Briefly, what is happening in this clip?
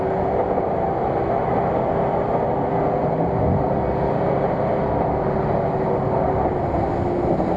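Off-road 4x4's engine running hard under load as it ploughs through a deep muddy pond.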